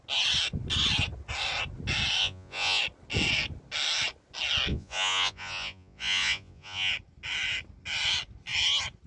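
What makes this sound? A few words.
Indian roller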